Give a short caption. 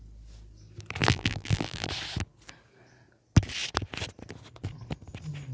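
Handling noise of a phone rubbed and scraped against its own microphone while it is moved, in two bursts.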